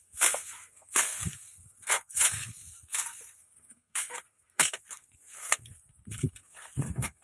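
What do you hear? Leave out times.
A metal rod jabbing and scraping into dry soil at a snake hole, with weeds being pulled and rustling: irregular sharp knocks and scrapes, bunched close together at times.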